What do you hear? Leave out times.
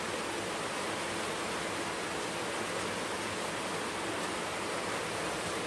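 Heavy rain pouring down in a steady, even rush.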